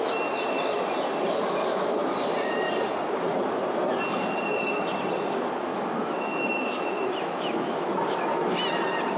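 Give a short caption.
Outdoor ambience: a steady low rumble.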